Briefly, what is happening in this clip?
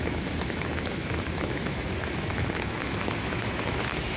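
Rain falling steadily: a hiss with many small sharp drop hits close to the microphone.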